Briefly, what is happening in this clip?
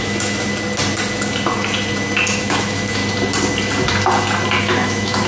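Quantex Arc LR-13 disposable high-vacuum pump running with a steady hum while it draws the air out of a sealed PET bottle. The bottle crackles and crinkles as it collapses under the vacuum.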